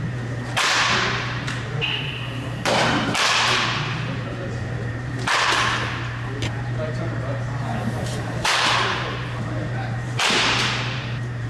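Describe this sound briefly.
A baseball bat striking balls in an indoor batting cage.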